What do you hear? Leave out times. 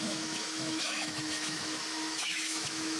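Coin-operated car-wash vacuum running with a steady hum, its hose nozzle sucking over a car's seats and carpet. The rush of air changes a little as the nozzle moves.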